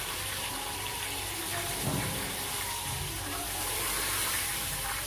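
Fish frying in hot oil in a frying pan: a steady sizzling hiss.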